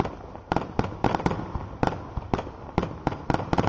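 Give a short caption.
Fireworks display: aerial shells bursting in quick succession with sharp cracks and crackling.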